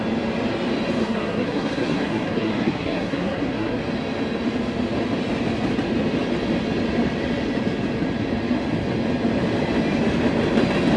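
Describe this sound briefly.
Freight train of tank cars and covered hopper cars rolling past.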